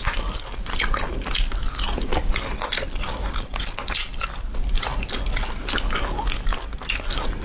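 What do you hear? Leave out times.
Close-miked biting and chewing of spicy latiao gluten sheets: a steady run of short, sharp, wet mouth clicks and smacks.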